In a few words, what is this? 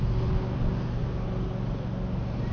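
wind noise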